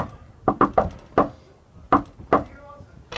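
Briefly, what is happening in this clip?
Knuckles knocking on a front door: a single rap.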